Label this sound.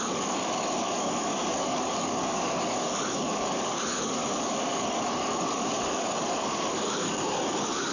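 chile roaster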